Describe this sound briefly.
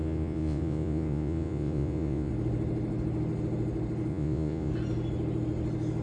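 Electric potter's wheel motor running at a steady speed, a constant low hum, with a few faint ticks.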